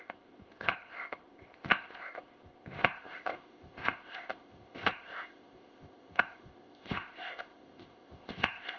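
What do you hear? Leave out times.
Large kitchen knife chopping jalapeño peppers.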